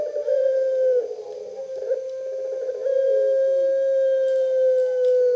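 Caged collared dove cooing: a shorter coo at the start, then a long drawn-out coo held on one steady pitch for nearly three seconds from about two and a half seconds in.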